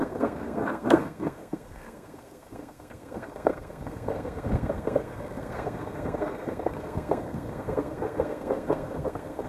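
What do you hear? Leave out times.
KTM Duke 200's single-cylinder engine running at low speed on a rough dirt trail, with frequent knocks and rattles from the bike jolting over rocks.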